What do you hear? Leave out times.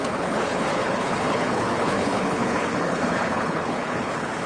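City street traffic heard from a moving bicycle.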